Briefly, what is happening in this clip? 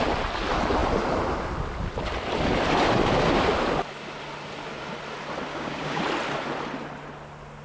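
Small waves breaking and washing up a sandy beach.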